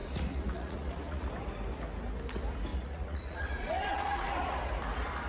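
Table tennis balls clicking off paddles and tables, in sharp scattered ticks from many tables in play, over a murmur of voices in a large echoing hall. A louder voice rises briefly about three and a half seconds in.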